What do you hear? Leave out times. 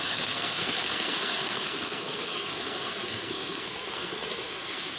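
N gauge model electric trains running on curved track: a steady hissing rattle of small motors and wheels on the rails.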